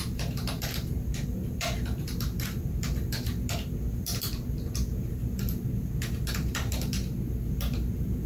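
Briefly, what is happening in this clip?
Typing on a computer keyboard: irregular key clicks.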